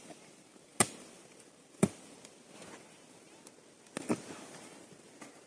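Shovel blade chopping into the soil, five sharp strikes at uneven intervals, the last two in quick succession.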